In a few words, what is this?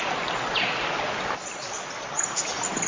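birds and water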